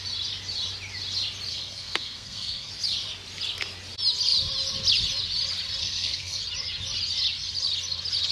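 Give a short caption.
Small birds chirping and singing continuously, many short overlapping chirps making a dense, high chorus.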